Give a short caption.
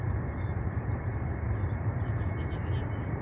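Boeing 747-400's four jet engines at takeoff thrust during the takeoff roll.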